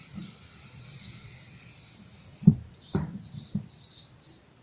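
Small birds chirping in the background. About two and a half seconds in, a sharp knock is followed by two lighter knocks as the air-filter housing on a Stanley Fatmax air compressor's pump head is handled.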